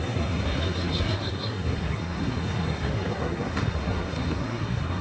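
Steady low rumble of a BMTC city bus on the move, its engine and road noise mixed with the surrounding heavy city traffic.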